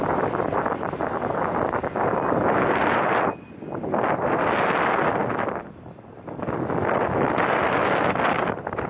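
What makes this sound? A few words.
wind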